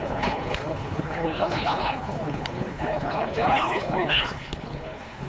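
Spectators shouting encouragement from the sideline: several raised voices calling out and overlapping, with loud high-pitched yells about halfway through and near the end.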